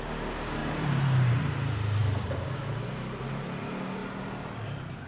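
Engine of a passing motor vehicle, swelling to its loudest between about a half and two seconds in and then fading. A light click near the end.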